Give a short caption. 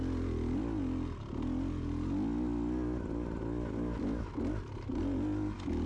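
Two-stroke Beta Xtrainer dirt bike engine under way, its revs rising and falling constantly as the throttle is worked, with brief throttle cuts now and then.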